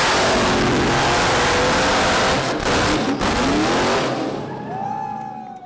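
Drift car's engine revving hard while its rear tyres screech in a sustained slide, the engine note rising and falling. The sound fades away from about four and a half seconds in as the car pulls off.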